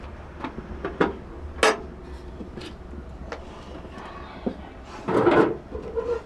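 Light metal knocks and clinks of cookware being handled, then, about five seconds in, an aluminium pot set down onto a sheet-metal wood stove with a clatter and a short ring.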